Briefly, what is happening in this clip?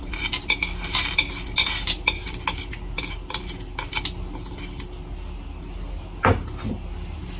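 Chopsticks clicking and scraping on a ceramic plate as American ginseng roots and ginger slices are pushed off it into a pot of chicken in water.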